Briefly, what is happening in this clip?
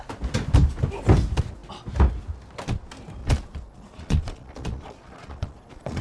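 Repeated dull thuds and knocks of a fight in a small room, blows landing and bodies hitting the floor.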